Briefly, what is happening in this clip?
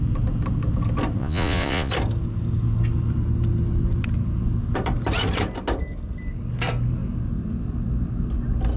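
Steady low mechanical rumble in the background.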